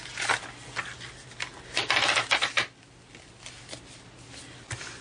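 Paper pages of a discbound planner riffled quickly under a thumb: a fast run of flicking clicks lasting about a second, near the middle, with a few single page taps and rustles around it.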